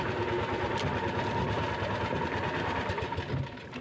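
Small boat engine running steadily with a constant hum, dropping away near the end.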